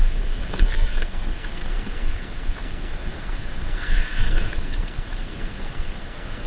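Water lapping and splashing against a kayak hull, with a few short splashes, over a steady low rumble of wind on the microphone.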